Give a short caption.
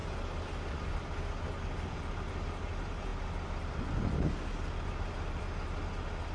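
Rollback tow truck's engine running steadily with a low drone.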